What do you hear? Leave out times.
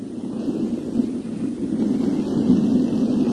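Low rumbling rustle of something being handled and rubbed right against a microphone, swelling and fading in waves with a couple of sharper knocks.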